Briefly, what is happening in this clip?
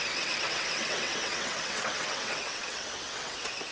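Stock brushless Traxxas E-Revo RC truck, running on 6S LiPo power, with a high-pitched wavering motor whine over a hiss as it pulls a sled away over snow.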